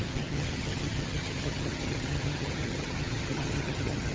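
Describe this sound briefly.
Car driving on a rain-soaked road, heard from inside the cabin: a steady low rumble of road and engine with the hiss of tyres on wet tarmac and rain on the car.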